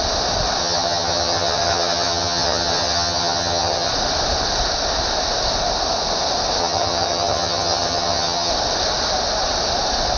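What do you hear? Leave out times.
Heavy hail and rain pelting down in a loud, dense, steady roar.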